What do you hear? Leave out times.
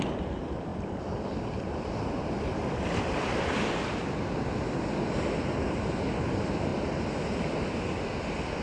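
Ocean surf breaking and washing up a sandy beach close by, with wind buffeting the microphone.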